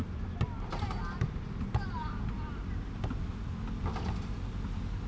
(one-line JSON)
{"title": "Rende Park, Bade Dist. - the ground 2", "date": "2017-07-18 18:04:00", "description": "Place the microphone on the ground of the basketball court, Traffic sound, for World Listening Day 2017", "latitude": "24.94", "longitude": "121.29", "altitude": "142", "timezone": "Asia/Taipei"}